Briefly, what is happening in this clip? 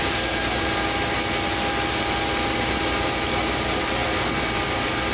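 Fadal VMC4020HT vertical machining center powered up and standing idle: a steady hum with several steady whining tones.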